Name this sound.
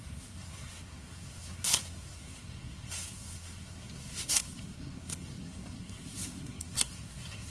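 fodder cutting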